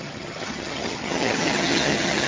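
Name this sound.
waves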